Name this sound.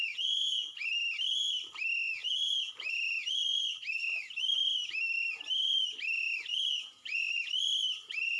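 whistle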